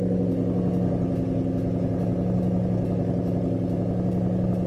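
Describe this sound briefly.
A Lexus 3UZ-FE 4.3-litre V8, swapped into a Mercedes C230 Kompressor coupe, idling steadily through its newly fitted twin-tip exhaust.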